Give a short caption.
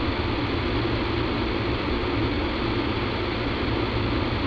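Steady, unchanging hiss and hum of line noise on a telephone conference-call recording, with nothing else heard. It is the sign of a fault in the recording's sound quality, whose cause the uploader does not know.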